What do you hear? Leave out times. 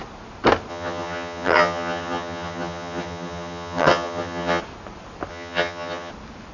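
Motorcycle seat being pressed and knocked back into place on its frame: a few sharp knocks.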